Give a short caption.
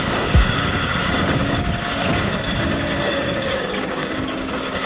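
Multirotor camera drone's propellers buzzing steadily, their pitch shifting in small steps.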